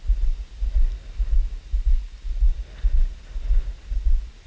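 Footsteps of someone walking up a grass path, heard as low dull thumps about twice a second through the carried GoPro action camera.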